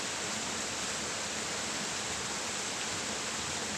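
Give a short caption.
Steady rush of a small stream cascade pouring into a pool.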